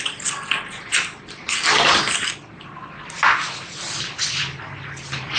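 A large cardboard washing-machine carton being handled during unboxing: scattered rustles and small knocks, a sharp knock about three seconds in, and a loud scraping rush of cardboard near the end.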